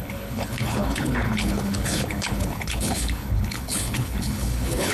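A person eating close to the microphone: irregular chewing and mouth noises with many small clicks and knocks.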